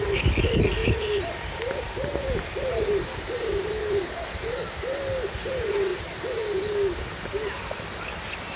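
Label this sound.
animal call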